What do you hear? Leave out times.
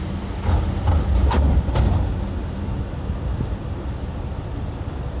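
KiHa 38/37 diesel railcar idling at a station, a steady low engine hum.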